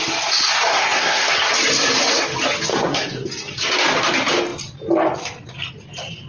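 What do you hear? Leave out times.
Water running with a rushing sound.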